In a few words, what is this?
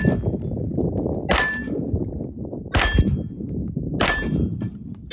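gunshot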